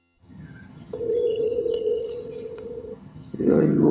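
Telephone ringback tone heard through a smartphone on speakerphone while an outgoing call rings: one steady tone lasting about two seconds. A voice speaks briefly near the end.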